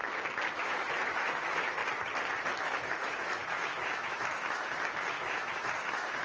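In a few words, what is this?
audience applause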